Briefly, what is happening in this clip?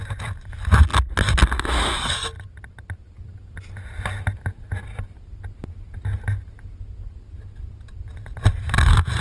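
Fillet knife slicing and scraping through salmon fillets on a carpet-covered board, in irregular bursts of scraping with a low rumble from the knife being handled.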